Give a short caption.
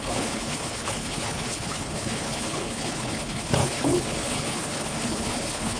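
Chicken pieces deep-frying in a wok of hot oil, a steady sizzle as they are fried until dry. A few short knocks of a metal ladle against the wok.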